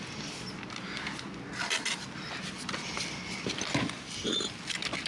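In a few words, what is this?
trowel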